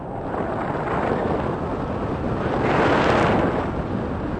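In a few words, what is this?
wind noise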